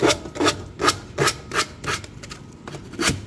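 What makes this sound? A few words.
sandpaper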